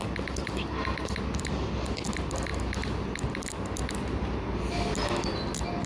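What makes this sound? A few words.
phone typing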